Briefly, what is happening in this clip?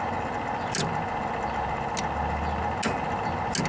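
Relays in a 1961 Zenith Space Command TV's ultrasonic remote receiver clicking, about six sharp clicks at uneven intervals, as a swept tone near 38 to 41 kHz trips the receiver's channels. A low steady hum from the set runs underneath.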